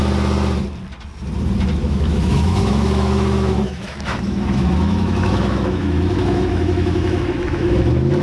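Lifted Chevrolet Silverado pickup with a swapped-in LS1 V8 accelerating as it drives past and away. The engine note drops off briefly twice, about one and four seconds in, at gear changes.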